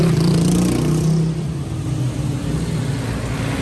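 A motor vehicle engine running close by, its pitch shifting, loudest in the first second and a half and then steady.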